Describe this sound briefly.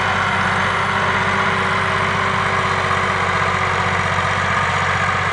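Massey Ferguson 260 tractor's diesel engine running steadily under load while it pulls a tillage implement through the soil.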